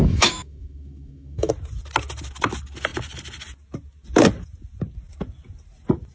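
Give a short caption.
Close-up pizza-dough handling: a dough scraper scraping and knocking against a plastic dough tray, and dough being lifted and worked on a wooden board. It comes as scattered scrapes, clicks and knocks.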